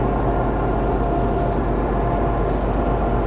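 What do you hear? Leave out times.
Pegaso truck's diesel engine idling very low while it drives the hydraulics that tilt and slide the rollback flatbed down. It gives a steady drone with a constant whine. The idle is low enough that the engine may stall under the load.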